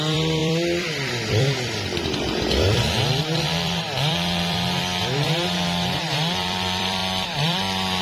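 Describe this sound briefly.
Two-stroke chainsaw cutting through teak logs. It revs up into the cut and drops back again and again.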